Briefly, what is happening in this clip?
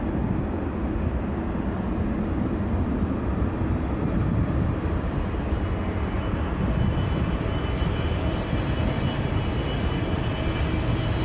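Boeing 777-300 jet airliner on final approach and landing, its twin turbofan engines growing steadily louder as it nears. Falling, whining engine tones sweep down over a deep rumble.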